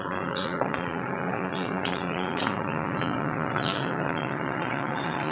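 Tropical forest ambience: insects keep up a steady high-pitched drone while birds give short chirps every second or so, over a steady low background hum.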